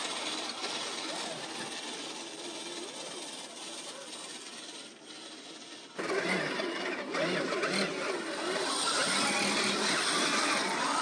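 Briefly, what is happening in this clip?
Electric RC scale crawler trucks climbing a dirt and rock slope: motor and gear drivetrain whine rising and falling with the throttle, over a steady mechanical clatter.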